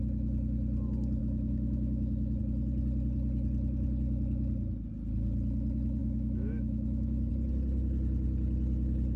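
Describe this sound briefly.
Infiniti car engine idling steadily.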